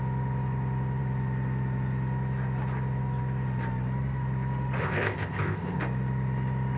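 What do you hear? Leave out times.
Heavy diesel engine running steadily at idle, with a steady whine above it, as the log loader works.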